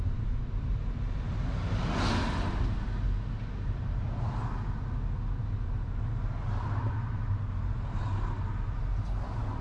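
Steady low road and engine rumble of a moving car heard from inside the cabin. A vehicle whooshes past about one and a half seconds in, and fainter ones pass several times after.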